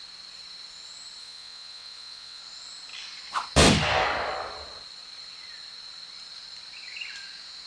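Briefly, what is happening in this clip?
Cricket and insect chirring ambience with a steady high whine.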